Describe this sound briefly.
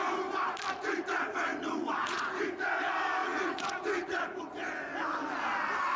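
Māori haka performed by a rugby team: a line of men shouting the chant in unison, punctuated by many sharp slaps.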